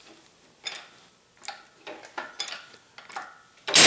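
A few faint ticks and clicks, then a loud sharp crack near the end as a glued wooden miter joint, reinforced with a spline whose grain runs parallel to the joint, breaks under the test load.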